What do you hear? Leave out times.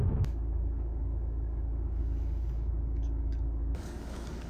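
Car road noise: a steady low rumble from a car driving on a multi-lane road.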